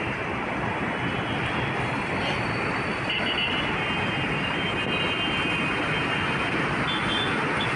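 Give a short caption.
Steady wash of city road traffic noise.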